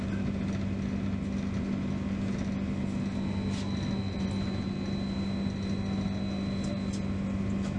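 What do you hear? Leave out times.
Trolleybus under way, heard from inside the cabin: a steady electrical hum over road rumble and tyre noise.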